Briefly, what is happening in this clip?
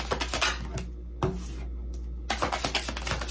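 A deck of tarot cards shuffled by hand.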